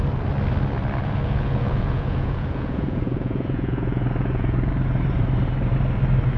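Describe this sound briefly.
Erickson S-64 Air-Crane heavy-lift firefighting helicopter flying, with a steady rotor thrum and turbine noise.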